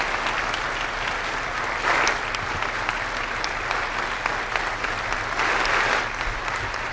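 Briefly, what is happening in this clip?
Large audience applauding steadily.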